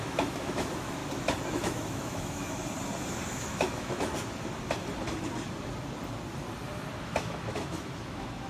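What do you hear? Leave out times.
A JR Series 103 electric multiple-unit train pulling into the station. Its rumble grows steadily louder as it approaches.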